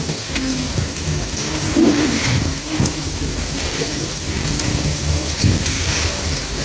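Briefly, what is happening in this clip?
Marinated beef-heart anticuchos and chicken sizzling on a grill grate over hot charcoal, with scattered pops and crackles.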